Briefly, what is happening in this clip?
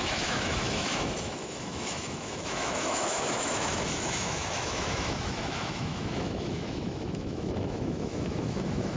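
Jeju Air Boeing 737-800 on final approach passing overhead.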